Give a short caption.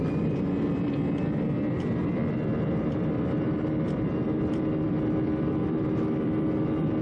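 Airbus A320 jet engines heard from inside the cabin over the wing.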